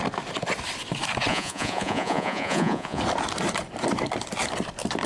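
Cardboard Funko Mystery Minis blind box being torn open by hand: a dense run of crackling, tearing and tapping of cardboard and packaging.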